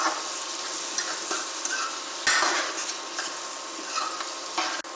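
Chopped onions and mustard seeds frying in butter in a kadhai, sizzling steadily while a metal spatula stirs and scrapes through them. A sharp clink of the spatula against the pan about two and a half seconds in.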